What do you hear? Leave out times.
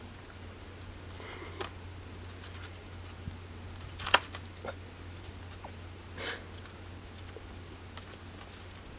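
Laptop keyboard keys clicking and tapping irregularly as a hedgehog walks over them, pressing keys at random with its feet. The clicks come scattered and uneven, a few louder than the rest.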